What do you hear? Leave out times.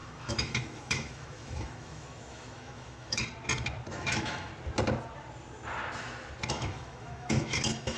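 Adjustable wrench clinking against a metal basin drain fitting as the fitting is tightened.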